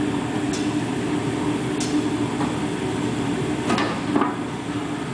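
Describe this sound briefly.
Automated skid indexer running: a steady machine hum whose tone shifts a few times as its drives start and stop.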